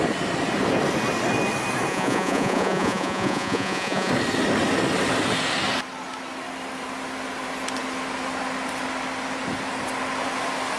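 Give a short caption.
Cars moving slowly through a toll gate.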